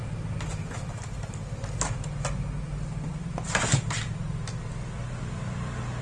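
Kittens scuffling against a cardboard box: scattered light taps and scratches of paws and claws on the cardboard, with a louder flurry about four seconds in. A steady low hum runs underneath.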